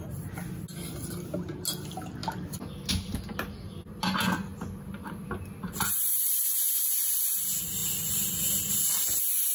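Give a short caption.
Water poured into a stainless steel pressure cooker over black rice, with light clinks.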